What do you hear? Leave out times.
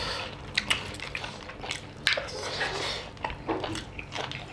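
Eating by hand from steel plates: fingers scraping and tapping on the plates, with chewing and many small wet clicks of curry and rice.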